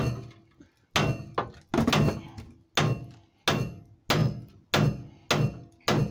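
Hammer blows on a steel socket held over the bottom ball joint of a Honda Civic EG front knuckle clamped in a vise, driving the worn ball joint out. About a dozen sharp strikes come at an uneven pace of roughly one to two a second, each with a brief metallic ring.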